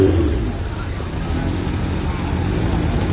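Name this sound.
car engine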